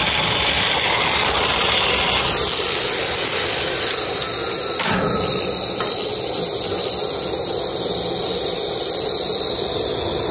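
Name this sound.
model steam locomotive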